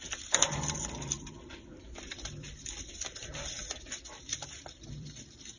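Congo African grey parrot shredding a stacked cardboard chew toy with its beak: faint crackling, tearing and crunching, a quick run of small snaps, loudest about half a second in.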